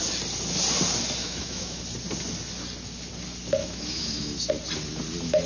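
A wooden fish (mokugyo) struck at a steady beat, about one knock a second, starting some three and a half seconds in, with sutra chanting held on a steady pitch beginning under it. Before the knocks there is only a hiss.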